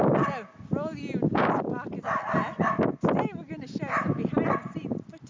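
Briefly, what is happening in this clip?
Several kennel dogs barking and yipping.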